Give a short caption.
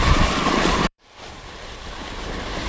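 Wind rushing over a GoPro's microphone, with rolling noise and occasional knocks from a bicycle being ridden.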